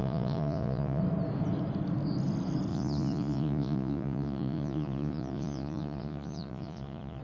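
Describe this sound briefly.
Jet engine rumble of a departing Airbus A320-232 with IAE V2500 turbofans, a low steady noise that fades away as the aircraft climbs off. Birds chirp throughout.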